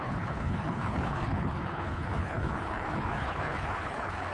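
Steady traffic noise from a nearby road, with wind rumbling on the microphone.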